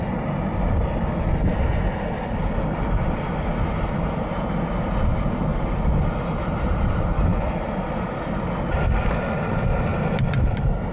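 Steady rushing wind on the microphone. About nine seconds in, a brighter sizzle starts as battered yabby tails go into hot oil in a small pot on a gas camp stove, with a few light clinks of a spoon on the pot.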